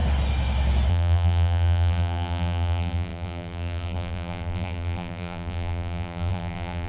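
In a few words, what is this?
vehicle engine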